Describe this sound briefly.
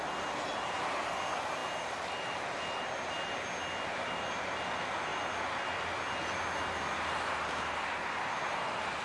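Steady noise of heavy construction machinery running, with a backup alarm giving repeated high beeps at an even rate.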